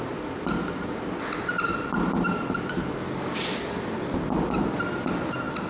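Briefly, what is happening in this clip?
Marker pen writing on a whiteboard: a long, irregular run of short strokes and taps, many with a thin squeak, as a sentence is written out letter by letter.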